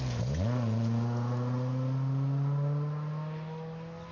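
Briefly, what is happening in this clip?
Rally car engines revving hard on a stage, one car after another: the engine note swoops up and down through lifts and gear changes.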